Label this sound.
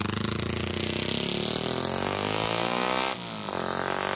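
motorcycle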